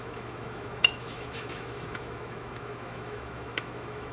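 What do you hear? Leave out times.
Carving knife cutting into a basswood figure.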